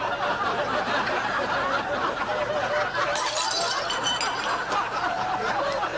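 Crowd of many people laughing and chattering together, with a glassy clink about three and a half seconds in.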